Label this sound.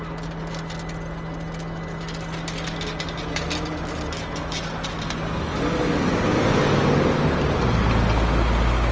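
level crossing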